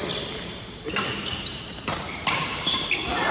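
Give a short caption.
Badminton rackets hitting a shuttlecock in rallies.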